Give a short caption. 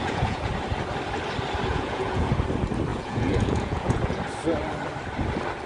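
Outdoor city noise, with wind on the microphone, traffic and indistinct voices.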